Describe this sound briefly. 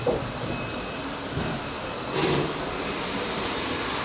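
Steam locomotive Jeddo Coal 85, a 1927 Vulcan 0-4-0T saddle tank, hissing steadily.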